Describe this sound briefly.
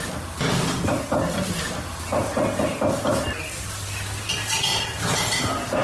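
Hands in plastic gloves mixing a basin of chopped peppers, onion and spice by hand: irregular rustling and knocks against the enamel basin.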